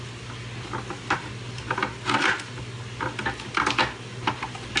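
Block of Parmesan cheese being grated in a countertop rotary grater, pressed down the chute: irregular scraping and clicking as the cheese catches on the turning grating drum, over a steady low hum.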